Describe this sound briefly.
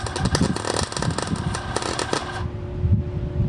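Electric arc welder crackling and sizzling as it welds sheet metal in a car's engine bay. It comes in bursts.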